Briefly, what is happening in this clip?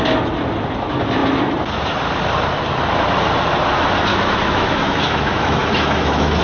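Heavy diesel trucks driving with their engines working hard, in a dense, continuous mechanical noise.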